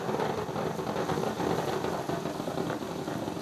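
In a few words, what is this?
firework fountain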